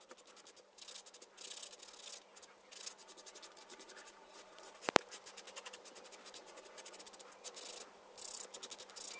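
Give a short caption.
Sanding stick rubbing a small scroll-sawn wooden part by hand, in runs of quick, faint back-and-forth strokes.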